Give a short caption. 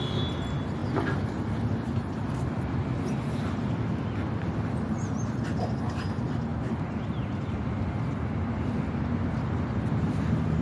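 Steady low background rumble of outdoor ambience, with faint scattered clicks and a few brief high chirps.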